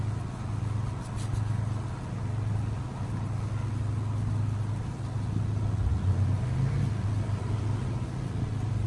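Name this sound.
motor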